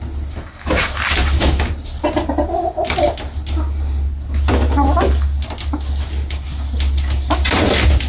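Chickens clucking a few short, soft calls, with two sharp scratchy sounds, one about one and a half seconds in and one near the end. A low steady hum runs under them.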